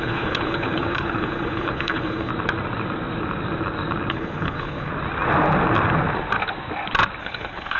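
Steady engine and road noise of a car driving in city traffic, heard from inside the cabin through the dashcam's microphone, with a few scattered small clicks.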